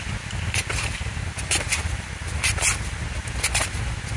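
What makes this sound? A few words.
trading cards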